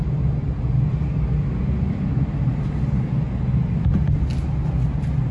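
Steady low background rumble with two sharp knocks close together about four seconds in.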